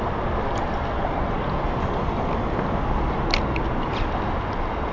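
Wind buffeting the microphone over open water, a loud rumbling noise with water lapping at the small boat, and a few sharp clicks about three and a half seconds in.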